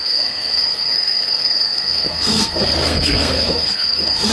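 Crickets trilling in a steady high tone. From about two seconds in, low, irregular snuffling and chewing sounds come from a sloth bear feeding on fallen tendu fruit.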